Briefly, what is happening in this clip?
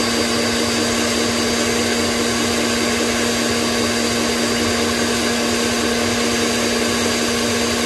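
KitchenAid Ultra Power stand mixer running on its top speed, its wire whip beating egg whites and sugar in a steel bowl toward stiff peaks.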